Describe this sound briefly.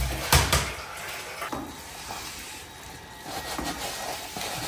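Tap water running into a kitchen sink while things are washed by hand, with clinks and knocks of dishes against the sink.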